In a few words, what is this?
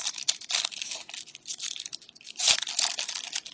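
card pack wrapper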